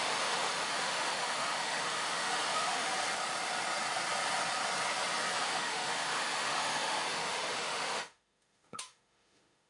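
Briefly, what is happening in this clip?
Self-igniting handheld gas torch burning with a steady hiss as it heats a copper ground wire.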